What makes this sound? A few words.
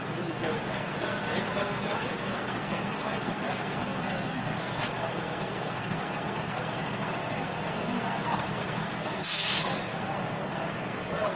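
truck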